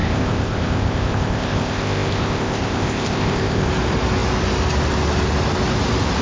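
Steady city street traffic noise, a low rumble of passing vehicles, with a faint steady hum joining about two seconds in.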